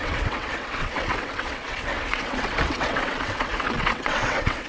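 Mountain bike rolling along a dry dirt trail: a steady rush of tyre and riding noise, with frequent small clicks and rattles from the bike over the bumps.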